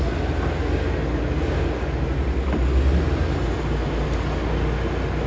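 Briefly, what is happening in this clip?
Diesel engine of heavy earthmoving machinery running with a steady low rumble.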